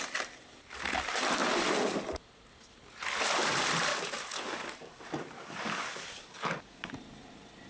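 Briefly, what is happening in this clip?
Ice being scooped with a stainless-steel bowl, crunching and clattering in irregular bursts, and ice and water poured from a bucket into a water-filled tub with a splash.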